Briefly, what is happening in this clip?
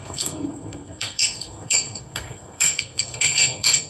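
Metal spoon clinking and scraping against a metal bowl and the pot rim in quick, irregular strikes while scooping cooked moong dal into a pot of boiling water.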